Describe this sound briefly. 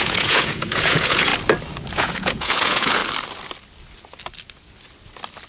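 Crinkling, rustling handling noise with irregular clicks as a folding fish trap net is handled and readied.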